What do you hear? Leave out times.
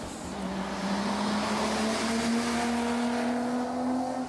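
Nissan Skyline R33 GTR's HKS twin-turbo RB26/28 straight-six accelerating toward the listener and getting steadily louder.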